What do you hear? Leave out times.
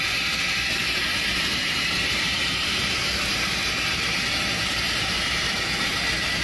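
Model freight cars rolling past on the layout track: the wheels keep up a steady, fine clicking rattle on the rails.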